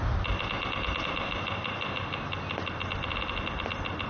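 Rapid, even clicking of a small clockwork mechanism, starting about half a second in.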